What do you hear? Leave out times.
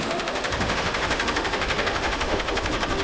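Narrow-gauge locomotive running with a short train, its engine making a steady, fast-beating mechanical sound.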